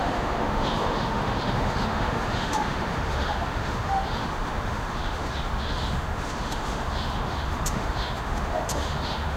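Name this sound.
footsteps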